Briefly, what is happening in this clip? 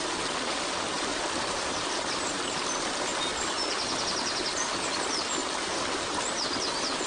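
Steady running-stream sound, water trickling and splashing without a break.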